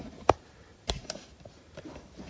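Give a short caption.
Irregular plastic clicks, knocks and rattles as a Casdon toy washing machine is handled and its door shut.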